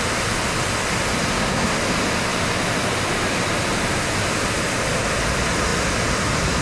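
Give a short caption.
Steady static hiss with no tone or rhythm.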